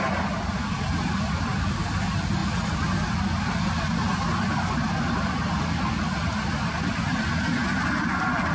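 Jet airliner engine noise with gusty wind buffeting the microphone as a low rumble; the engines' hiss swells near the end as a twin-engine airliner on final approach draws closer.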